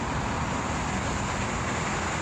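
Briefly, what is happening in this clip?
Steady outdoor background noise, a low rumble with hiss, slowly getting a little louder.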